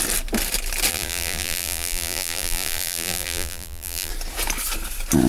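Packaging being handled and opened by hand: crinkling and rustling with a steady run of quick crackles.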